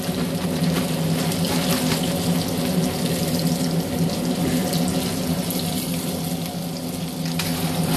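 Trout pieces deep-frying in hot grease: a steady sizzling hiss, over the low, even hum of a kitchen exhaust fan.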